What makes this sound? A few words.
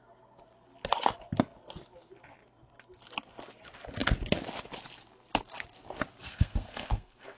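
shrink wrap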